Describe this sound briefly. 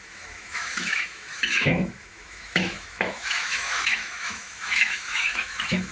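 Spatula scraping and clanking against a black wok as noodles and vegetables are tossed and stir-fried, in irregular strokes.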